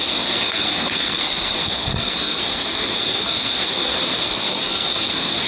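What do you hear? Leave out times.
Insects droning steadily at a high pitch.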